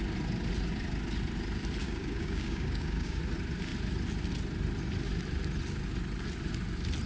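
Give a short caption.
Wind buffeting the microphone: a steady low rumble that flutters unevenly, with faint ticks scattered through it.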